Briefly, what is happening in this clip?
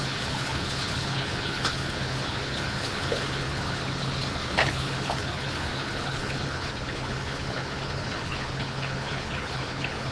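Liquid sizzling in a wok over a high gas flame.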